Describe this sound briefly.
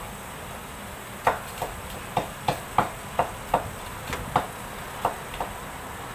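Kitchen knife chopping on a wooden cutting board.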